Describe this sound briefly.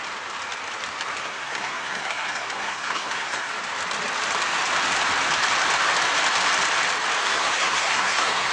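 Model train headed by two model steam locomotives running on the layout track, a steady rumble of wheels and mechanism that grows louder as the train approaches.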